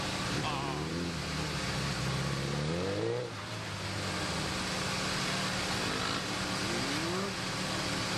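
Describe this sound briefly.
Suzuki GSX1300R Hayabusa's inline-four engine revving up and dropping back again and again as the motorcycle accelerates and brakes through a tight cone course.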